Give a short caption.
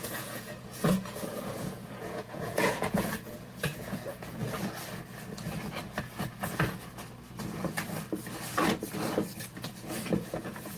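Small objects and packaging being handled and set down on a table: scattered knocks and clicks.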